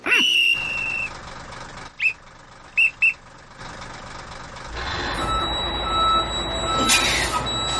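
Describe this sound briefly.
Blasts on a whistle.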